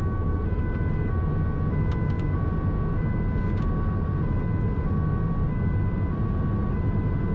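Two-tone emergency siren on a responding vehicle, heard from inside the van's cabin, switching between two pitches about every half second over steady road and engine noise.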